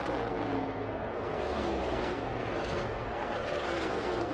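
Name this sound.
race car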